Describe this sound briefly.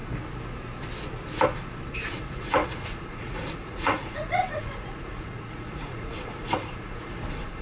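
Kitchen knife slicing a red onion on a plastic cutting board.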